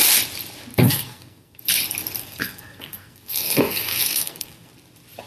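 Cardboard cereal box being torn open at its sealed flaps, with the crinkling and rustling of the plastic inner bag as it is pulled out, in several bursts that die down near the end.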